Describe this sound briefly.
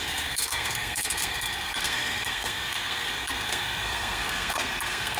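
Light scattered clicks and scraping of a small file working the ignition points in the distributor of a 1967 VW bus engine, cleaning points suspected to be dirty.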